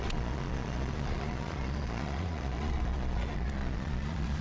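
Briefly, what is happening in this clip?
A boat's engine running steadily at close range.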